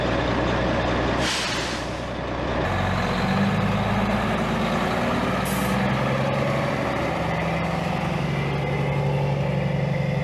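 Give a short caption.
Caterpillar 3176 10.3-litre inline-six turbo diesel of a Kenworth semi truck running steadily.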